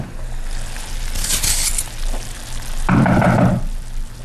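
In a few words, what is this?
door knock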